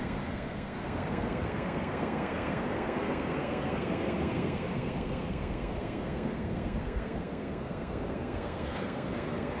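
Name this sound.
ocean surf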